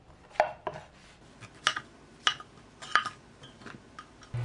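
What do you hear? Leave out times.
Knife chopping on a wooden cutting board.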